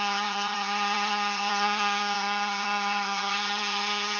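Electric palm sander clamped upside down in a vise, its motor running with a steady whine while a knife blade is held against its sandpaper pad to sharpen it.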